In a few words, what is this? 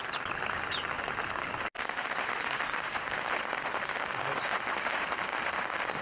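rain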